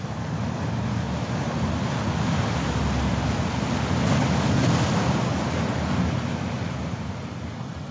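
Sea surf: a wave surging in, swelling to a peak about halfway through, then washing out and fading away.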